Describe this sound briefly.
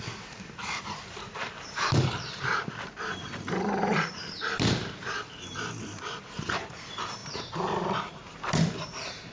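Rottweiler barking and panting as it lunges at a leather ball.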